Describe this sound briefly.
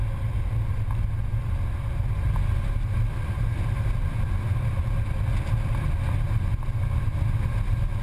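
Mercedes-Benz C280 engine running hard at track speed, heard from inside the cabin with heavy wind and road noise.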